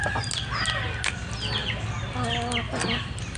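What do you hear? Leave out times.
Chickens clucking and a rooster crowing, over many sharp clicks and crackles as cooked river prawn shells are cracked and peeled by hand.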